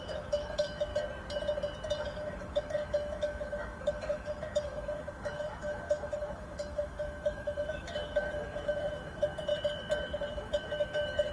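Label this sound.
cowbell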